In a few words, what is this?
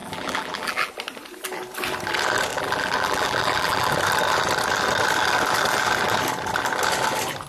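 toy motor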